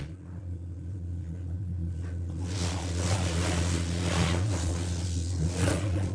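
Steady low hum, with rustling and shuffling noises about halfway through as a person moves up to a table beside plastic shopping bags and sits down.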